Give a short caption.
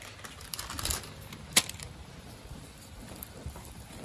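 Outdoor propane burner running steadily under an aluminium saucepan, while a wooden spoon stirs shredded parmesan into a spinach cream sauce, scraping and clicking against the pan.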